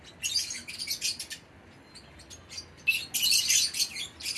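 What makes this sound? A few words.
lovebird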